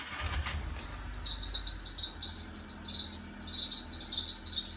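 Proton Waja engine running just after starting, a low steady hum under a loud, rapidly pulsing high-pitched chirping that begins about a second in, which the owner puts down to the timing belt.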